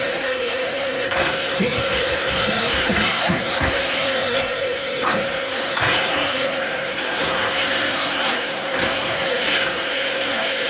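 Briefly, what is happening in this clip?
Canister vacuum cleaner running steadily, its nozzle worked over a hard tiled floor, with a few sharp knocks now and then.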